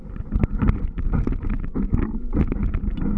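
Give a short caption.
Wind rumbling and buffeting on the microphone, with many small crackles and knocks.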